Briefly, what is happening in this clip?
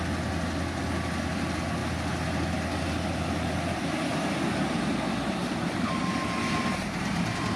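Heavy diesel construction machinery running steadily.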